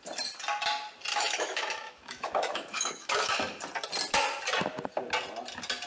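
Irregular clatter of sharp knocks and clinks from hard objects being knocked about.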